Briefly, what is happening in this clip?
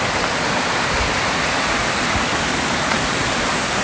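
Steady rush of a mountain stream and its waterfalls, an even hiss of running water without a break.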